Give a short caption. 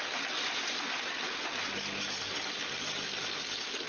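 Elizabeth brush box feeding softgels into blister pockets on a blister packaging line running at full feed, about 400 softgels a minute per line. It makes a steady, dense noise of many small impacts over a low machine hum that comes and goes.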